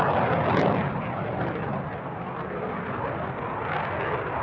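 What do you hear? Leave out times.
Eurofighter Typhoon's twin Eurojet EJ200 turbofans roaring through a display pass.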